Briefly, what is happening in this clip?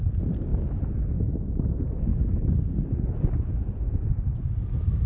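Airflow buffeting the microphone of a pole-mounted camera on a tandem paraglider in flight: a steady, loud, low rumble that rises and falls slightly throughout.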